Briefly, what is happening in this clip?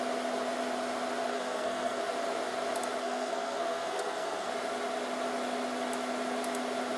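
Steady whirring hum of a running Dell PowerEdge 2950 rack server's cooling fans: a low hum and a higher steady tone over an even hiss.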